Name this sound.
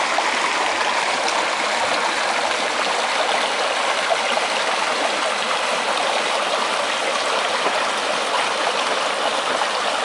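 canal water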